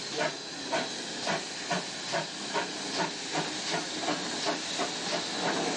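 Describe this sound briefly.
GWR 5700 class inside-cylinder 0-6-0 pannier tank No. 3738 working steam at low speed.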